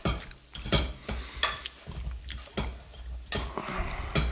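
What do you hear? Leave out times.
Frying pan knocking and scraping against a ceramic plate as fried potato noodles and corny dogs are tipped out of it onto the plate.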